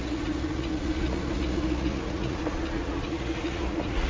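Semi-truck's diesel engine running steadily, heard inside the cab as an even hum with one constant tone, and a few faint ticks.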